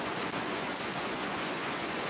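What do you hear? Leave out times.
Steady, even rushing noise of forest ambience with a few faint, brief clicks.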